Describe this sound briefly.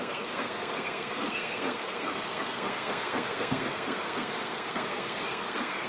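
A colony of honey bees buzzing steadily as a dense, wavering hum over the open frames of the hive.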